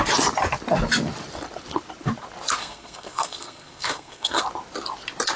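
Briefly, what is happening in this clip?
A man chewing and biting pieces of beef close to the microphone, eating with his hands: irregular short clicks and mouth noises.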